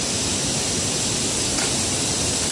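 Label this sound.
knocks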